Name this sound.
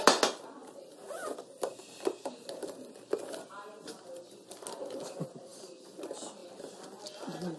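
hiss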